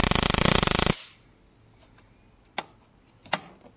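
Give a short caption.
A homemade high-voltage spark generator, a ZVS driver and flyback transformer with a microwave-oven capacitor, fires across an adjustable spark gap.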